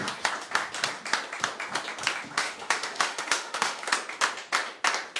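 A small crowd applauding in a room, many individual hand claps overlapping unevenly, thinning out and dying away near the end.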